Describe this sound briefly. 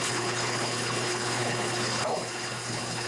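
Metal lathe running steadily with a hum during the final pass on a gray cast-iron backing plate.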